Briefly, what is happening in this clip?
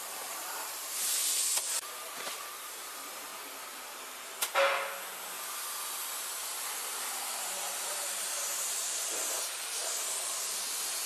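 Compressed-air spray gun hissing steadily as it sprays primer onto the car body, with several louder bursts.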